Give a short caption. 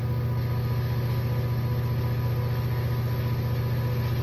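EMD SD40-2 locomotive's 16-cylinder 645E3 two-stroke diesel prime mover running steadily at full throttle (run 8) under load during a load test, its power dumped into the dynamic brake grids. The sound is a steady, unchanging drone.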